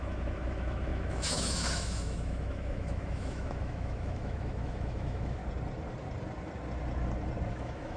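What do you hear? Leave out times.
2016 Kenworth W900 tri-axle tractor's diesel engine idling.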